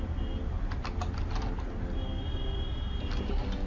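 Keystrokes on a computer keyboard, typing at an irregular pace over a steady low hum.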